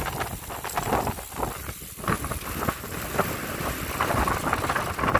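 Wind buffeting the microphone in uneven gusts, a deep rushing noise with many short irregular surges.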